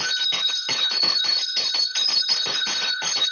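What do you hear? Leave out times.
Temple puja bell rung continuously for an aarti, with very rapid strikes under a steady high metallic ring.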